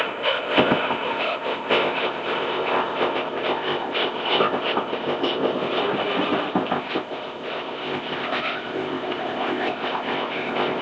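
Tobu 5050-series electric train running, its nose-suspended traction motors and gears giving a steady whine over knocks of the wheels on the rail. The recording is from a tape recorder's built-in mic and is slightly distorted.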